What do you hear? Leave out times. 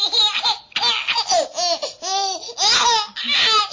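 A baby laughing hard in a long run of short bursts of laughter, each rising and falling in pitch.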